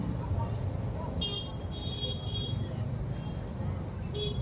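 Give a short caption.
Police vehicle siren in a rapid yelp.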